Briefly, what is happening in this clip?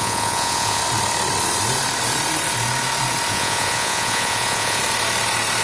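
Hikari HMS1310 computerized pattern sewing machine sewing a programmed stitch pattern.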